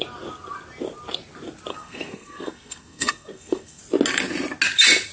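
Soft, regular chewing of clay, about three chews a second. About four seconds in it gives way to a plastic spoon scraping and clinking on a plate as it scoops clay powder, loudest about five seconds in and again near the end.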